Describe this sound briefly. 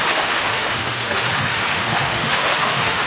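Floodwater sloshing and rushing steadily as something moves through it, with a few short thumps or splashes.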